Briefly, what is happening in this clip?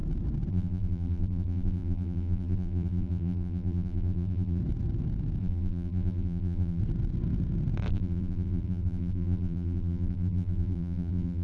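Steady low engine and airflow noise of a jet airliner, heard inside the passenger cabin during the climb after takeoff.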